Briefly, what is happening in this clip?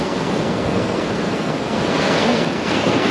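Ocean surf washing on the beach, with wind buffeting the microphone.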